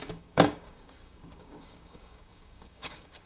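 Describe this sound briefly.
Small craft scissors snipping thread.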